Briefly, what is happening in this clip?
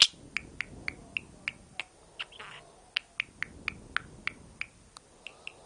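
Young male budgerigar chattering close up: a busy run of sharp clicks and short chirps.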